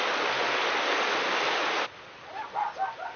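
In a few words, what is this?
stream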